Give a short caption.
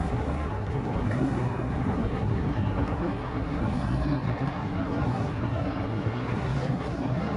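Sea-Doo jet ski engine running steadily while it feeds a hydro-flight board through its hose.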